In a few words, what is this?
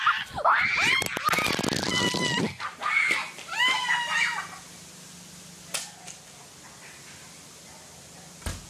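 screaming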